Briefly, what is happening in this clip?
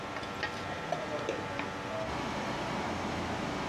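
Restaurant kitchen clatter.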